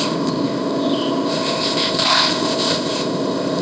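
A chef's knife slicing through an orange, its blade knocking the work surface once sharply a little over two seconds in, with a few faint ticks after it.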